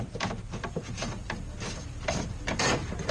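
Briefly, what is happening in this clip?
A long wire-pulling rod being drawn through the aluminum jon boat's hull, rubbing and scraping against the metal in a run of irregular strokes.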